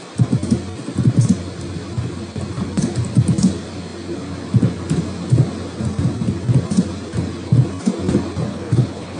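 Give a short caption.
Typing on a computer keyboard.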